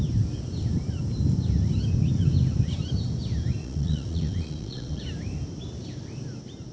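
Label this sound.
birds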